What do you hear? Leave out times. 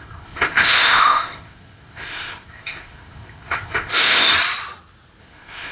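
A man breathing hard in time with dumbbell presses.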